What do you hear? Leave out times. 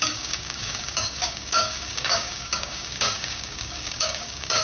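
Stir-frying in a cast iron wok.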